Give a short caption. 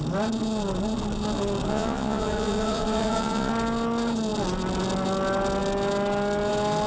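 Citroën DS3 R1 rally car's four-cylinder engine at full throttle, heard from inside the cabin, pulling hard through the gears on a rally stage.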